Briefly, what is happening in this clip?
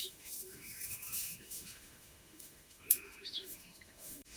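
Small wood fire crackling and popping under a cooking stone as twigs are poked into it.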